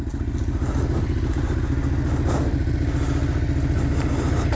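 Motorcycle engine running steadily at low revs, an even close-up pulse with no revving.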